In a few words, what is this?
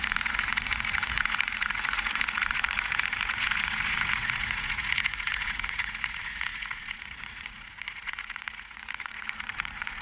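wind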